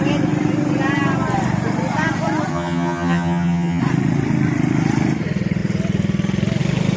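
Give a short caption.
Voices of people talking and calling over a steadily running engine.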